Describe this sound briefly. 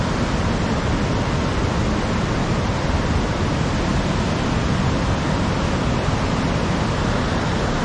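Large waterfall in heavy monsoon flow: a loud, steady rush of falling water that does not change.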